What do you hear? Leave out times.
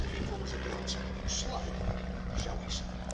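Vintage single-engine propeller trainer flying overhead, its de Havilland Gipsy Major inline-four piston engine giving a steady drone.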